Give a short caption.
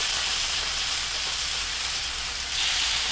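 Skinless chicken thighs sizzling as they are laid piece by piece into hot olive oil in a skillet.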